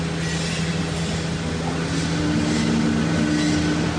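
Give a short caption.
3-axis CNC router with its spindle and dust extraction running as it routes grooves into a wooden door panel. A steady machine hum.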